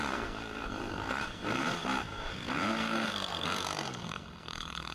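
Dirt bike engine revving hard under load up a steep dirt climb, its pitch rising and falling repeatedly with the throttle. Near the end the engine eases off to a lower, steadier note as the bike crests the top.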